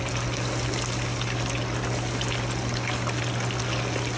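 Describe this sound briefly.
Chicken wings deep-frying in hot canola oil: a steady bubbling sizzle with many small pops and crackles as they are stirred with metal tongs. A steady low hum runs underneath.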